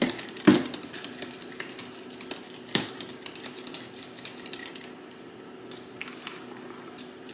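Kitchen clatter: irregular small clicks and a few sharp knocks of utensils and a plastic container being handled while an ice cream base is mixed.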